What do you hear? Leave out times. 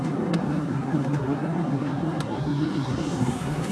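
Steady road and engine noise heard inside the cabin of a moving car, growing slightly louder over time.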